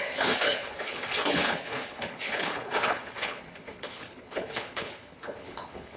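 Handling noise: a scatter of light knocks, clicks and rustles from objects being picked up and set down, the sharpest knock about a second in, growing sparser toward the end.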